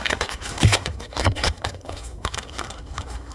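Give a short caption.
A cardboard vape-cartridge box being opened by hand and its packaging handled.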